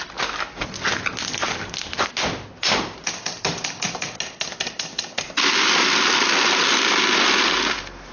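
A metal blade chopping a rope of hard candy into pieces on a stone slab: sharp chopping clicks, coming fast and even, about four or five a second, from about two and a half seconds in. Then a loud, steady rushing noise lasting about two seconds cuts in and stops suddenly.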